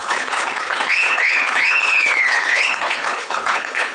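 Audience applauding, with someone whistling about a second in: two short rising whistles, then a longer one that dips and rises again.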